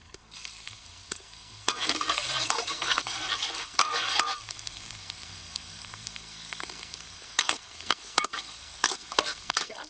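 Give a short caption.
Food sizzling in hot oil in a steel wok, with a metal spatula scraping and clinking against the pan as it is stirred.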